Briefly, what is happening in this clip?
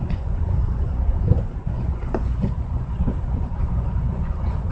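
Cardboard shipping box being opened, a few faint taps and scrapes as the flaps are cut and pulled back, under a steady low rumble.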